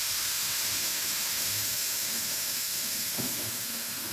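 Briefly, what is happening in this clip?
Vinegar and baking soda fizzing as the mixture foams up: the hiss of many small carbon dioxide bubbles bursting.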